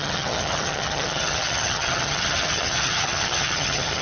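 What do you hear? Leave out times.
Boeing CH-47 Chinook tandem-rotor helicopter landing close by, very loud: the rapid, steady beat of its two rotors over a high, steady whine from its turbine engines.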